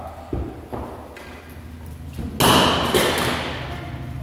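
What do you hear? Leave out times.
A person's voice speaking indistinctly.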